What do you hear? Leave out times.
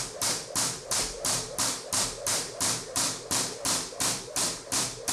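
Crossrope weighted jump rope skipping.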